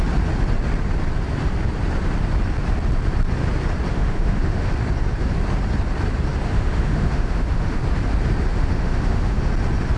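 Kawasaki Versys 1000 motorcycle with its inline-four engine being ridden at a steady cruising speed. A loud, even rumble of wind on the microphone mixes with engine and road noise, with no change in speed.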